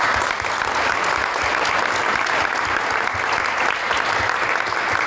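Members of parliament applauding in a large assembly chamber: steady, dense clapping from many hands, greeting the end of a speech.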